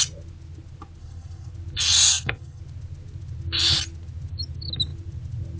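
Barn owlets giving their hissing food-begging calls, three short hisses about two seconds apart, with a sharp click after the second, over a steady low hum.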